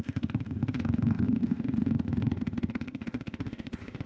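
Custom bobber motorcycle's single-cylinder engine running with a rapid, even firing beat, revving up about a second in as it pulls away.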